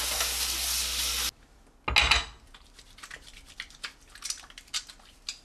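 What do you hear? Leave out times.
Ceramic and glass kitchen items clinking and being set down on a sink counter, with a string of light taps and knocks.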